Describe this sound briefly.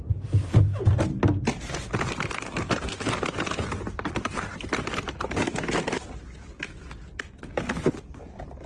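A run of close-up handling noises: crinkling and rustling packaging.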